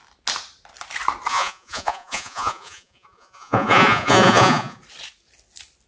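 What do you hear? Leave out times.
Slime being stretched, squeezed and pressed together by hand: irregular sticky squelches and sharp popping clicks.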